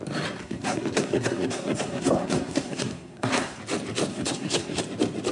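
Cleaver chopping garlic cloves on a plastic cutting board: quick repeated knocks of the blade on the board, about three or four a second, with a brief pause about three seconds in.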